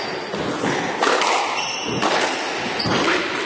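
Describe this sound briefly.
Squash rally: repeated sharp thuds of the ball struck by rackets and hitting the court walls, with short squeaks of shoes on the wooden floor.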